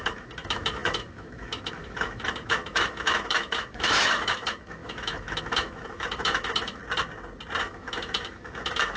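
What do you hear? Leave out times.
Camera rattling and knocking about in a bicycle's basket while the bike is ridden, really rattly and noisy, with a few louder knocks.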